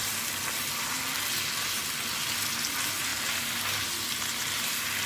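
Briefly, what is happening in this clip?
Pieces of roast chicken in a thick sauce sizzling in a hot pan while being stirred with a wooden spatula: a steady frying hiss with occasional scrapes of the spatula.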